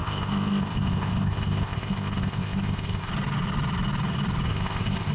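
Mercury outboard motor cranking steadily for almost six seconds without catching, then stopping abruptly. It is being cranked while it smells flooded, and the boaters take it for a flooded engine.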